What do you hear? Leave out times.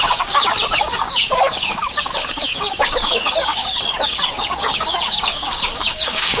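A large flock of chickens clucking and cheeping continuously as they crowd in to feed on scattered grain.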